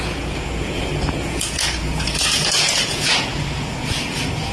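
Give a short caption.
Metal spoon tapping and scraping against ceramic bowls as baking ingredients are handled.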